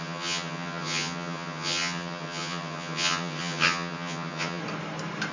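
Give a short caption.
Hand tools working on a motorcycle's front-fork triple clamp.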